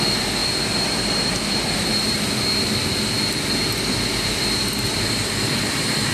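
Industrial machinery running steadily in a plant room: a constant noisy hum with a thin, steady high whine over it.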